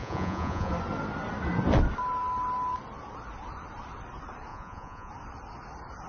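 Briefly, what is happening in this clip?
Car driving, with steady engine and road noise.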